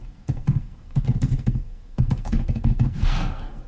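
Typing on a computer keyboard: a quiet, irregular run of key clicks as a short two-word entry is keyed in.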